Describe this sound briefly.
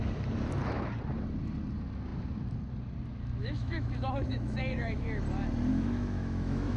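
Four-wheeler (ATV) engine running hard under the rider, its pitch rising and falling over and over as the throttle is opened and eased off through the turns.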